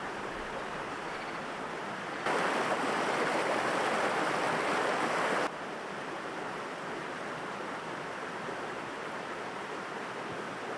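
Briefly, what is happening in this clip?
Stream water rushing steadily.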